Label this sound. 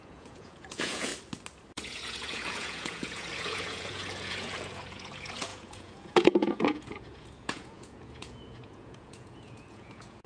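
pouring liquid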